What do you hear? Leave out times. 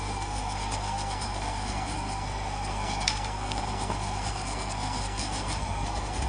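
Pastel pencil on Pastelmat paper: faint scratchy strokes over a steady background hum.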